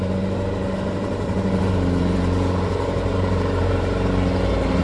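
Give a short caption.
Heavy diesel engine running steadily.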